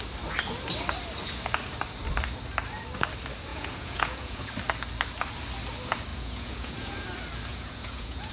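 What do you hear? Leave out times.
Steady high-pitched drone of an insect chorus, unbroken throughout.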